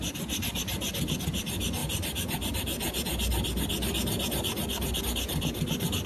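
A colour pencil shading back and forth across a paper worksheet: a quiet, steady scratchy rubbing.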